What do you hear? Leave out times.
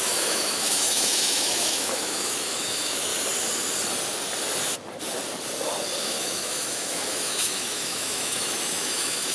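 Garden sprayer wand hissing as it mists liquid P/K fertilizer onto bonsai foliage. The spray is steady, cutting off briefly a few times as the trigger is released.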